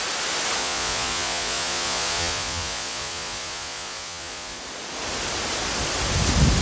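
Steady outdoor hiss, then wind rumbling on the microphone in uneven gusts from about four and a half seconds in, growing loud near the end.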